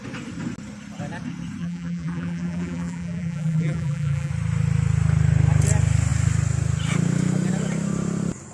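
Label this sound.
motorcycle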